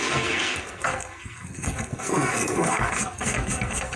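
Screwdriver backing a small screw out of a metal TV wall-mount bracket: light scrapes and small clicks of metal on metal, with one sharper click about a second in.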